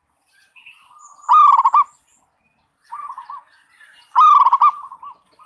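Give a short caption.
A local zebra dove (perkutut) singing.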